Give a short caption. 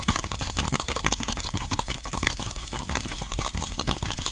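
Small electric motor of a homemade mini juice blender running steadily, with a fast rattling clatter as it churns the frothy juice in its cup.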